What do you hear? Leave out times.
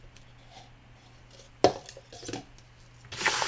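Fingers digging through dry dyed rice in a plastic tub: faint rustling and crunching of the grains in a few short spells.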